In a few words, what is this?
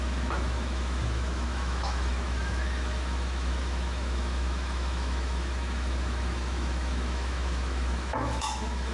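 spoon and pot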